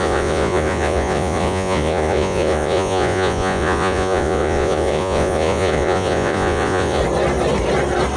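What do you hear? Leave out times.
Steady mechanical running noise with a constant low hum underneath, unbroken throughout.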